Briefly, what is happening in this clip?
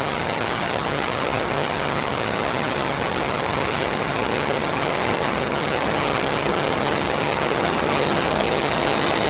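Long freight train of container wagons (the onion train) rolling past on a curving track.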